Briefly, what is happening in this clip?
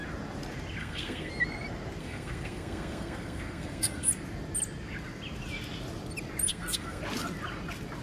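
Outdoor ambience of small birds chirping in short, scattered calls over a steady background hiss.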